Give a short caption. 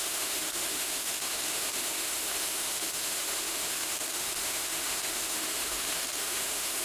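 Cajun-seasoned alligator pieces sizzling steadily in hot avocado oil in a cast iron skillet, with scattered small crackles. A faint steady hum runs under the sizzle.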